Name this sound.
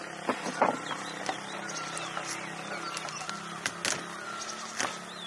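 bird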